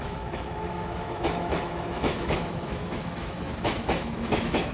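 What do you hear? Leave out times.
JNR 415 series electric train pulling out past the platform, its wheels clacking over rail joints over a steady rumble, with a faint hum that rises as it gathers speed.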